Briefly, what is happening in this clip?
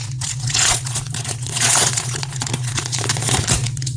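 Foil wrapper of a Donruss football trading card pack being torn open and crinkled in the hands.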